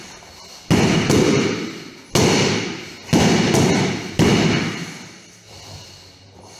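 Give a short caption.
Training sword striking a hanging heavy punching bag again and again, each blow a sharp thud with a short echo.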